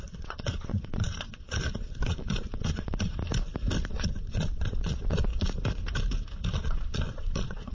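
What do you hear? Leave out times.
Underwater clicking and scraping as a diver works sea urchins off the rocks with a metal hook and into a mesh net.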